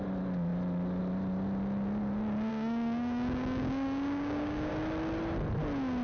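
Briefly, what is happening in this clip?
Nissan Skyline turbocharged straight-six engine at full throttle on track.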